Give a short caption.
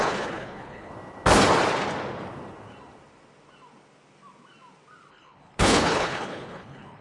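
Three shotgun blasts, each a sharp bang with a long echoing tail.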